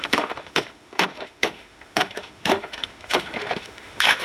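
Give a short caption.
Ice on a frozen loch being struck again and again to break through it for water.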